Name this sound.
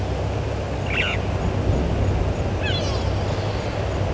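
parrot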